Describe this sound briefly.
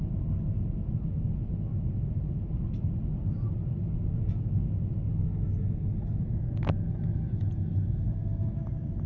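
Steady low rumble of cabin noise inside a Boeing 777-300ER on approach, the engines and airflow heard through the fuselage.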